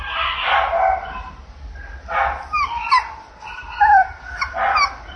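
Toy poodle puppy giving a series of short, high-pitched yips and whimpers, some sliding up or down in pitch, with brief noisier bursts in between.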